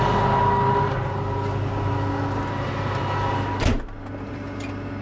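Combine engine running steadily, with a thin steady high tone over it that fades out about half a second in. About three and a half seconds in there is a sharp click, and the machine noise drops quieter after it.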